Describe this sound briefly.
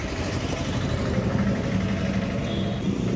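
Steady street noise with a vehicle engine idling, a low, even rumble.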